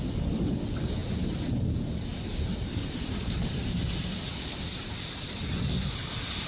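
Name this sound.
rain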